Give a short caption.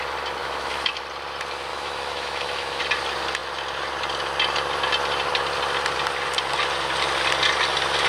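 Claas Xerion 3300 tractor engine running steadily under load while pulling a Köckerling cultivator through the soil, with a few sharp clicks. It gets steadily louder as the tractor approaches.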